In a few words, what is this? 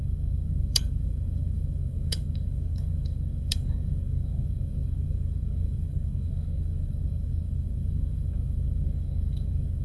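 rumble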